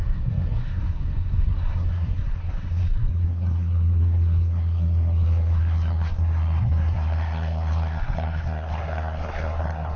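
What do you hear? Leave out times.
Light single-engine propeller planes (high-wing Cessnas) at take-off power.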